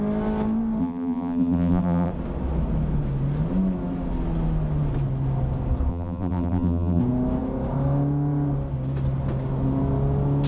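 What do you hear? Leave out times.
Peugeot 206 S16's 2.0-litre sixteen-valve four-cylinder engine heard from inside the cabin at track pace. The engine holds steady revs for stretches, climbs under acceleration, and drops sharply at the gear changes and lifts.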